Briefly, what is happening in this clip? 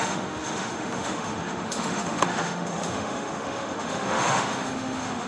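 Ride noise heard inside a moving city bus: the engine running with a drifting whine and road noise, broken by a few short rattles and knocks.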